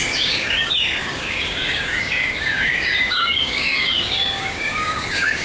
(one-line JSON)
{"title": "Canada Das Chicharas, Portugal - Canada das Chicharas", "date": "2022-08-05 15:10:00", "latitude": "39.03", "longitude": "-28.00", "altitude": "96", "timezone": "Atlantic/Azores"}